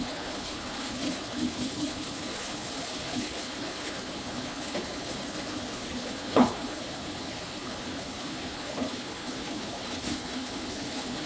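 Chicken pieces sizzling in oil in a large aluminium pot, stirred with a wooden spatula, which scrapes and knocks against the pot now and then. The loudest knock comes about six and a half seconds in.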